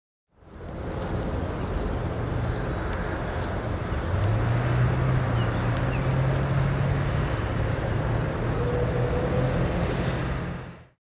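A high, steady trill like an insect's, pulsing about four times a second over a low hum. It starts about half a second in and fades out near the end.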